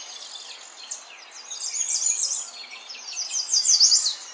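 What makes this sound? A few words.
animal chirping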